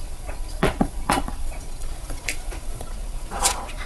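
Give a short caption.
Sipping a drink through a straw from a glass jar.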